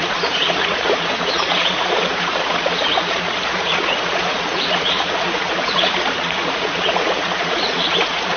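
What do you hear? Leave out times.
Steady rushing water noise like a flowing stream, with small high ticks scattered through it and a faint low hum underneath.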